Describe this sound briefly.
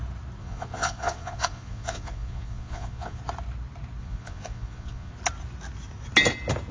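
Small metal parts, a nut and hand tools clicking and clinking irregularly against the metal handle of a B2 edger floor sander as its switch is fastened and the handle reassembled.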